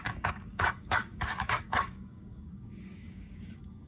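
A quick, irregular run of light clicks and taps, about a dozen in the first two seconds, that then stops. A faint soft scrape follows about three seconds in.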